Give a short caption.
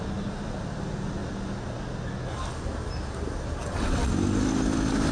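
City street noise: a continuous low rumble of traffic and vehicle engines.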